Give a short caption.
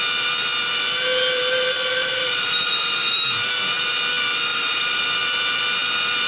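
BetaFPV Aquila16 FPV quadcopter's motors and propellers whining steadily.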